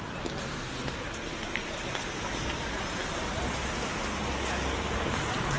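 City street traffic ambience on a wet road: a steady wash of traffic noise with a low engine hum that swells near the end. Faint light clicks run over it.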